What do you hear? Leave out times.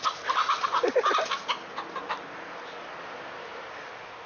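Chicken squawking and clucking in alarm while being chased by a dog.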